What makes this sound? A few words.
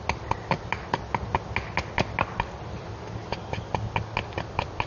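hatchet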